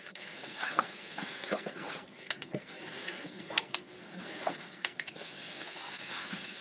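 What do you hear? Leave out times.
Jet of water from a garden hose spray nozzle hissing and spattering onto a tiled patio as a dog bites at the stream. The hiss comes in steady stretches that break off briefly several times.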